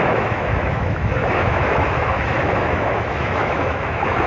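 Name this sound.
lake waves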